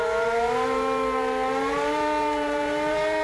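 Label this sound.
siren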